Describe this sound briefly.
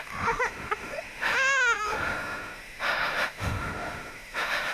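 A baby crying faintly in short, high, wavering wails.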